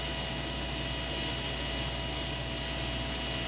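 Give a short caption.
A steady, unchanging hum with faint hiss and several constant tones, with no distinct events.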